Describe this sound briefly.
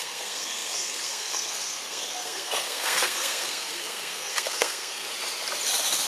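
Outdoor tree-canopy ambience: a steady high hiss.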